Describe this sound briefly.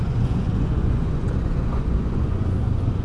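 Steady road traffic noise, a continuous low rumble of vehicles.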